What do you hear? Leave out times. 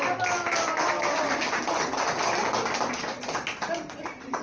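A small group clapping their hands in rhythm.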